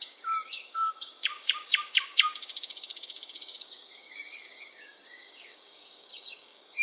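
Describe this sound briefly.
Several songbirds singing and calling at once: short chirps, trills and quick runs of repeated notes.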